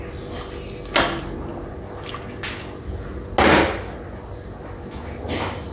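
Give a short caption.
A metal spoon knocking and scraping against an aluminium pot while stirring sliced young watermelon in water: a few separate clinks.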